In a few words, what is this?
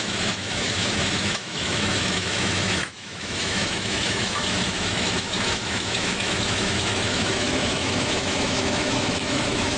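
frying food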